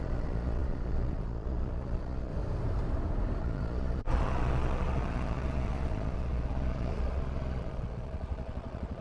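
Honda CRF300 Rally's single-cylinder engine running as the bike is ridden; after a sudden cut about four seconds in, the engine idles steadily with the bike at a standstill.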